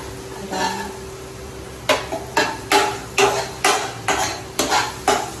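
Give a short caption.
A spatula stirring and scraping frying vegetables in a wok.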